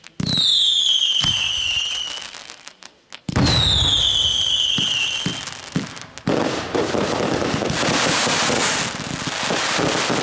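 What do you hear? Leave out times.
Daytime fireworks.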